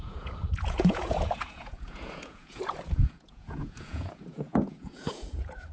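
Irregular rubbing, rustling and knocking from a fly rod and fly line being handled aboard a kayak. It includes a few sharp clicks, the loudest of them about three-quarters of the way through.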